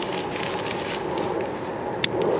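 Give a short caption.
Nylon fabric rustling and rubbing close to the microphone as a padded camping item is handled.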